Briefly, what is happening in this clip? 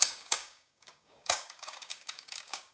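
Plastic pump-action toy foam-dart blasters being pumped and reloaded: repeated plastic clacks and rattling of the pump slides.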